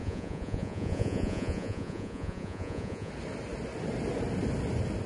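Sea waves washing against shoreline rocks in a steady rushing wash, with wind rumbling on the microphone.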